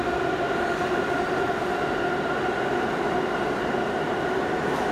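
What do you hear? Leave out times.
New York City subway train passing through the station. A steady whine rides over the rumble of the wheels, building up as the train comes in and fading away as it leaves.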